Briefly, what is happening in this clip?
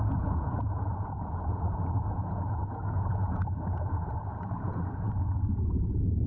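Underwater rumble of moving water heard through a submerged camera.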